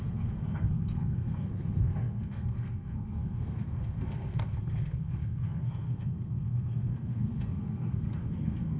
Lithuania, soviet cars museum/ fence
soviet cars museum near Moletai, Lithuania. the atmosphere...hm, the sound of fence through contact mics shows the atmosphere best of all